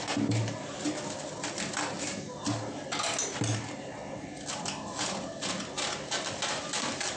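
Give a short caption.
Plastic cling film being pulled off its roll, stretched over a bowl and pressed down: crinkling and rustling, with several dull knocks.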